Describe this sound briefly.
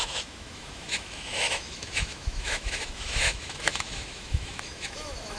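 Footsteps scrambling up a sandy slope: a run of irregular gritty crunches and scrapes, some of them loud.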